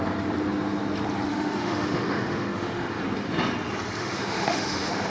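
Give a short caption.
Paddle blades of a surfski dipping and splashing in calm water, stroke after stroke, with wind on the microphone. Under it runs a steady low droning hum whose pitch shifts now and then.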